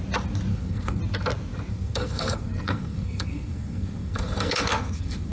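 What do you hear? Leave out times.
Hotel room door's key-card lock being worked: small clicks as the card goes into the slot.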